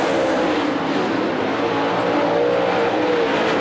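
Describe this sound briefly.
A pack of dirt late model race cars running V8 engines at racing speed around a dirt oval. Several engines sound at once, loud and continuous, their pitch rising and falling as the cars lap past.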